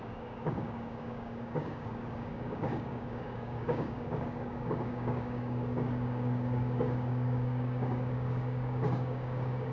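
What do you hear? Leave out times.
Interior running sound of a JR East E131 series 600 electric multiple unit, heard from its motor car MoHa E131-614 while under way between stations. The traction motors give a steady hum with a higher tone above it, and short clicks come from the wheels on the track.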